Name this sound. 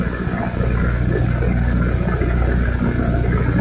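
vehicle engine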